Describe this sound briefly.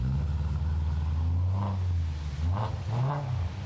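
BMW E92 M3's 4.0-litre V8 through a decatted SuperSprint exhaust with unsilenced X-pipe and F1 race mufflers.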